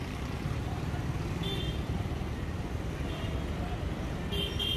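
Busy road traffic: a steady rumble of engines and tyres, with short vehicle horn toots about two seconds in and again about three seconds in, then a quick run of toots near the end.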